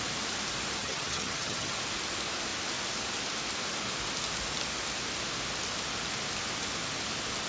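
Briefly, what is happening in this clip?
Steady rain falling in a thunderstorm.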